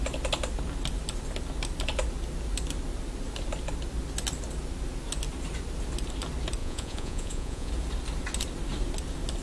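Irregular clicks of a computer mouse and keyboard in use, over a steady low hum.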